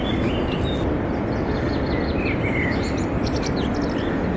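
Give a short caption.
Rural outdoor ambience.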